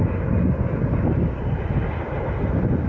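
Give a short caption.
Airbus A380's four jet engines rumbling steadily as the airliner passes low on final approach to land, with a faint whine above the rumble.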